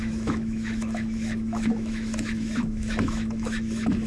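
A boat's electric trolling motor humming steadily at one pitch, with scattered light clicks and water taps against the hull.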